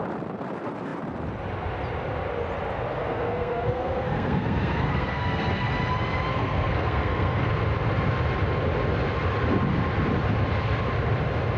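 Boeing 737 MAX 8's CFM LEAP-1B jet engines spooling up for takeoff. A whine rises in pitch from about three and a half seconds in, then holds steady over a slowly growing jet roar.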